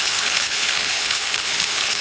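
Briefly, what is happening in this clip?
Stick-welding arc crackling and sizzling steadily and without a break as a Böhler Fox EV 50 7018 low-hydrogen electrode lays a buildup (buttering) bead on steel plate.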